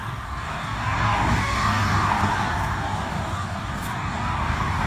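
A passing engine, a broad rushing drone with a low rumble beneath, swells to its loudest one and a half to two and a half seconds in and then slowly eases off.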